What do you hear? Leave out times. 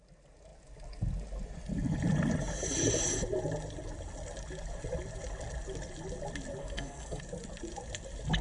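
Underwater sound of the sea: a steady low water rumble.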